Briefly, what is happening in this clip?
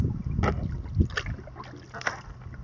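Kayak paddle strokes.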